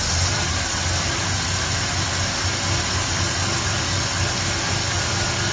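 2000 Ford F-150's 4.2-litre V6 idling, with a steady hiss of air being sucked in through a split vacuum elbow on the PCV valve hose: a vacuum leak, the cause of the poor idle.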